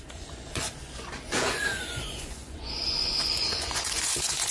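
Foil trading card packs handled on a wooden table: a sharp knock about one and a half seconds in as the stack is set down, scattered light clicks, then the crinkle of a foil wrapper being worked open near the end.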